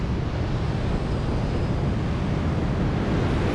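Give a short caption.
Loud, steady rush of airspeed wind buffeting a body-mounted camera's microphone in wingsuit flight, surging briefly now and then.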